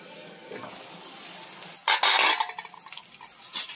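Onions and chillies frying in oil in a black iron kadai, a faint sizzle. About two seconds in comes a loud clatter and scrape of metal on the pan, then a few lighter clinks near the end, as the uncovered pan is stirred.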